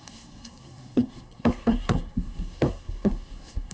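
A run of about eight sharp knocks on a tabletop, starting about a second in, as a stack of trading cards is handled on a padded mat.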